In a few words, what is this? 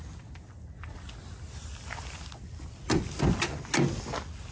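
truck door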